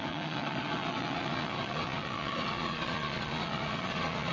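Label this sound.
generator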